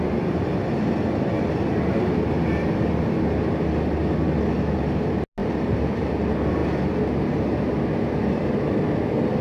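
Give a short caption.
Cabin ride noise of a New Flyer XN60 articulated bus under way: a steady drone of road rumble and its Cummins Westport ISL G natural-gas engine.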